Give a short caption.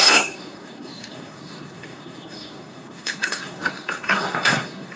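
Handling noise from an electric chainsaw and tools on a workbench.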